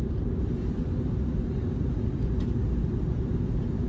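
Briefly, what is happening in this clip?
Steady cabin noise inside an Airbus A321neo in flight: a dense, even low rumble of airflow and its Pratt & Whitney geared turbofan engines, heard from a window seat over the wing.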